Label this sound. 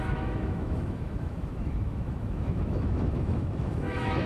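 freight train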